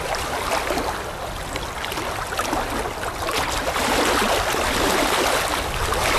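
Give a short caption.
Aquarium air-driven sponge filter bubbling, with water gurgling and splashing where the bubbles break the surface: a steady watery wash that swells louder now and then.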